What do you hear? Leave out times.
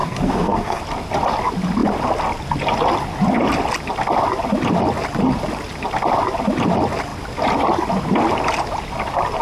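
Canoe paddle strokes through calm river water: repeated irregular splashes and gurgles as the blade dips and pulls, with water running along the hull.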